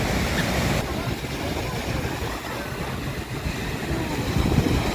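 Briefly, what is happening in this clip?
Small waves washing up a sandy beach, a steady surf hiss, with wind buffeting the microphone as a low rumble.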